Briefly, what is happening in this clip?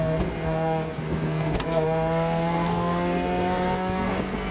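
Race-prepared Mazda MX-5's four-cylinder engine heard from inside the car, revving up through the gears with the pitch dropping back at each upshift.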